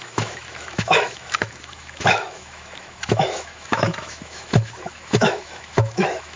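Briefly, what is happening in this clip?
Machete blade chopping into a wet mud bank.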